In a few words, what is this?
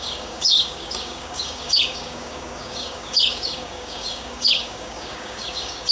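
bird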